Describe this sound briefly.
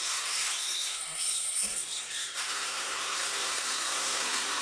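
Experimental percussion: metal being scraped and rubbed, giving a noisy hiss with thin high squealing tones.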